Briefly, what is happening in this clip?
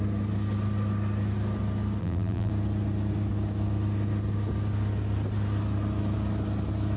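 High-speed boat's engines running loud at a steady pitch.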